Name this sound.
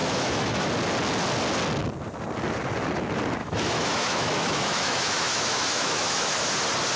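wind noise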